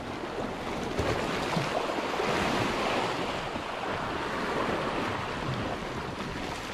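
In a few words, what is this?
ocean waves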